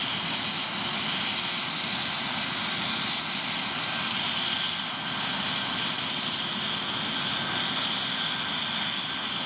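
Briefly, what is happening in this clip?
Eurocopter AS365 Dauphin's twin turboshaft engines running with the main rotor turning on the ground: a steady high turbine whine over the rotor noise.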